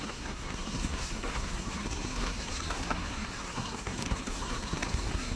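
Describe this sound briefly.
Steady rushing noise of a mountain bike ride: wind over the microphone and tyres rolling on the trail, with a few knocks from bumps.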